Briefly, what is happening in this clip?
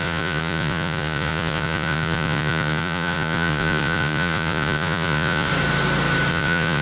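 Ventrac ET200 turbine-style blower running on a Ventrac compact tractor: a steady rush of air with a steady high whine over the low hum of the engine.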